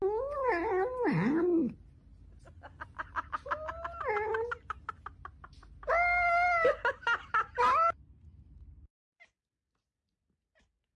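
Cats meowing: several rising and falling meows, the longest and loudest about six seconds in.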